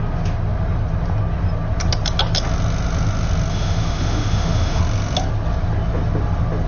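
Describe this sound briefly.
A steady low machine drone runs throughout.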